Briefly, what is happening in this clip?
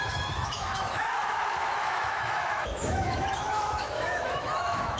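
Basketball game sound in a gym: sneakers squeaking on the hardwood floor, the ball bouncing, and crowd voices echoing in the hall.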